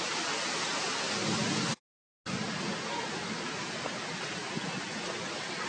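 A steady rushing hiss, broken by a dropout to silence lasting about half a second just after one and a half seconds in.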